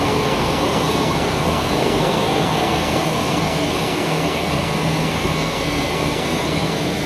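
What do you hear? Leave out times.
Delhi Metro train braking into a station. Its electric traction motors whine and fall in pitch as it slows, leaving a steady low hum as it comes to rest.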